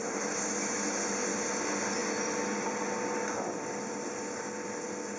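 Steady machine hum with a high hiss from a Finn-Power F5 CNC turret punch press and its Express sheet loader, running between jobs with no punch strokes.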